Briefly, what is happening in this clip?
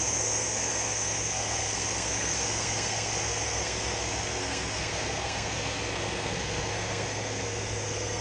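Hawker Sea Fury T20's Bristol Centaurus radial engine running steadily in flight, heard from inside the cockpit.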